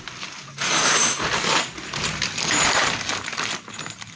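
Small copper pipe fittings clinking and rattling together as they are handled, starting about a second in and lasting about three seconds.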